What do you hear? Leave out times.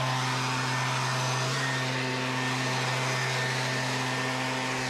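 Gas backpack leaf blower engine running steadily at an even speed, its hum and airflow rush unchanged throughout.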